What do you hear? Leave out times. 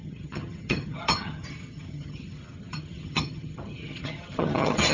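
Hammer striking a steel punch set against a radiator pump housing: about five sharp metallic clinks with brief ringing at uneven intervals.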